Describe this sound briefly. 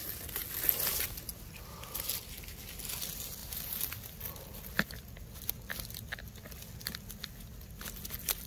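Crunching and rustling of dry forest-floor litter underfoot and in the hands, a steady scatter of small crackles.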